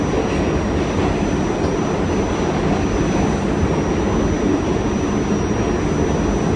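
Steady low rumble of a moving passenger train heard from inside the carriage, with a faint high steady whine running through it.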